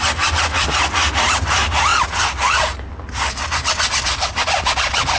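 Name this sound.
tyre brush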